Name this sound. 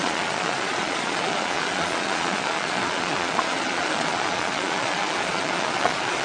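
stream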